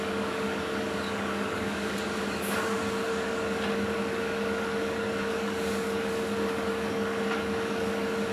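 Excavator engine and hydraulics running steadily under load as the boom raises a full bucket, heard from inside the cab as an even drone with a steady two-note hum. A few faint clicks sound over it.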